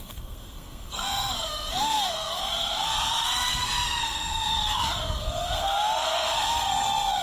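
FPV quadcopter's motors and propellers whining, starting about a second in, the pitch swooping up and down with the throttle.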